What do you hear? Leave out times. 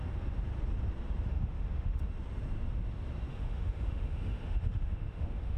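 Twin-engine Airbus A320-family jet airliner at takeoff power, rolling down the runway and lifting off.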